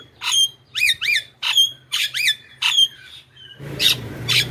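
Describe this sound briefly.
Javan myna calling in quick, loud strings of short, sharp shrieks and chirps, broken by a few lower, throaty phrases.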